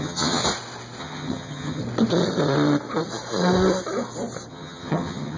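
Thin plastic bag rustling and crinkling as a cat shifts about inside it, with a few short vocal sounds about two and a half to three and a half seconds in.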